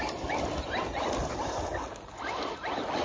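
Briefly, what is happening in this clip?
ARRMA Mojave 4S radio-controlled truck drifting on dry grass and dirt: its brushless electric drivetrain runs in repeated surges as the throttle comes on and off, with the tyres scrabbling through the dirt.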